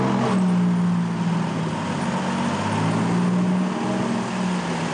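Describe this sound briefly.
Engines of fire trucks and other emergency vehicles running as they drive slowly past one after another, the engine pitch rising and falling as they pull through.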